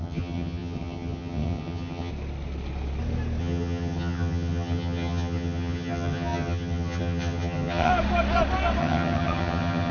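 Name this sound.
vehicle engine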